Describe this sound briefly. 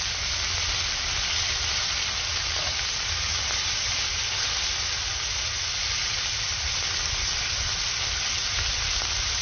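Beef skirt and striploin slices sizzling steadily in hot oil in a cast-iron skillet, with faint crackles of spattering fat.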